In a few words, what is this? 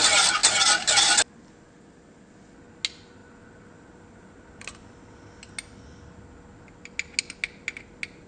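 stirring utensil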